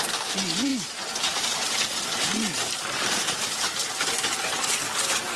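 Concrete pump running while concrete is pumped through the boom hose into ICF wall forms: a steady rushing noise with a faint hum.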